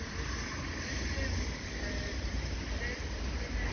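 Steady low rumble of wind on the microphone outdoors, with a faint even background hiss.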